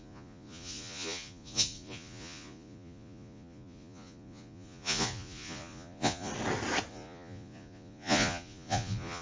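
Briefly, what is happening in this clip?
A taped cardboard shipping case being torn open.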